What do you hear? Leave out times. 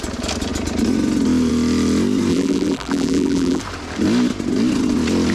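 Sherco 300 two-stroke dirt bike engine revving up and down in repeated bursts of throttle, dropping back between them.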